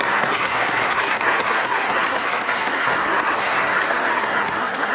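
An audience applauding, many hands clapping steadily together.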